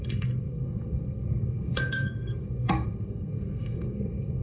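Small glass bowl being handled and scraped with a spatula. A few light clicks come first, then a ringing glass clink about one and a half seconds in and a sharper knock about a second after that.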